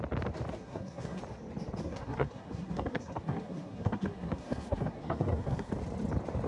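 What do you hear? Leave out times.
A passenger train running.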